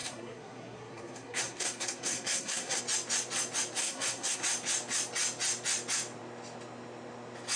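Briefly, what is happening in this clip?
Steady electrical hum.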